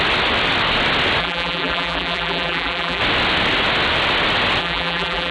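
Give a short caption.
Steady, loud rush of wind on the microphone of a motorcycle-mounted action camera at motorway speed, with no engine note standing out from it.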